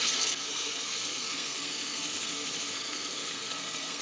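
Bandsaw cutting through a bark-covered firewood log. The hiss of the cut stops abruptly less than half a second in, and the saw then runs on steadily with no load.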